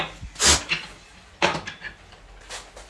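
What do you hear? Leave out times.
Irregular metal clicks and clunks as a transmission clutch drum is set down into the case onto its shaft and pliers work at the splined hub.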